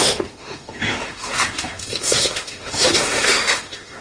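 Loud slurp of spaghetti-style noodles being sucked up, then several shorter, softer slurps and chewing noises.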